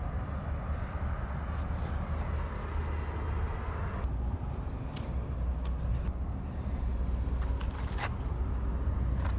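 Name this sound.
power tool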